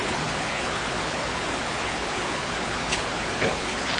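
Steady background hiss of recording noise, even across the range, in a pause between a man's words.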